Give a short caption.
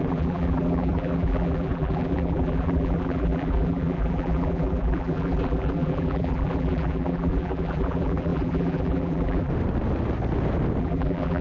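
Wind buffeting a handlebar-mounted camera's microphone on a moving road bike, a steady, loud rumble that doesn't let up.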